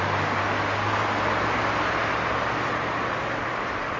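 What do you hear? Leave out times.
Airbus A340-300's four CFM56-5C turbofan engines running at taxi power: a steady jet rush and whine.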